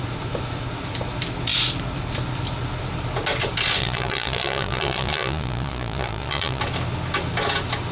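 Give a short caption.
Socket ratchet clicking in quick runs of strokes, tightening nylon lock nuts onto the chair pedestal's mounting bolts. A low steady hum sits underneath.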